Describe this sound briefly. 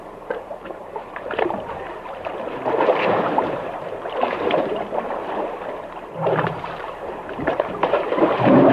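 Hippos in water.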